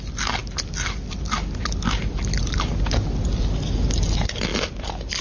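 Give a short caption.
Close-miked chewing and biting of crunchy food: a dense run of irregular crunches and crackles.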